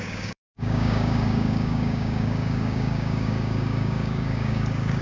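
Small engine running steadily at a constant speed. It drops out briefly about half a second in, then runs on louder.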